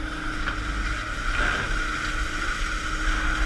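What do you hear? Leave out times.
Working boat under way at sea, its machinery running with a steady high whine.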